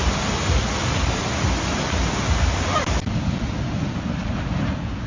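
Loud, steady rush of water from a FlowRider surf-simulator wave. After a cut about three seconds in, ocean surf washing up on a beach with wind on the microphone, and a brief voice near the end as a wave breaks over a person.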